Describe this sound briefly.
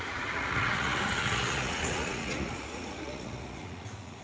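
Diesel multiple-unit passenger train running on the line.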